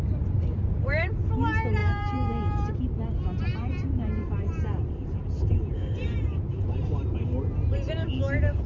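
Steady low road rumble inside a moving car's cabin, with voices over it. About a second in, a high voice slides up and holds a long sung note for a second or so.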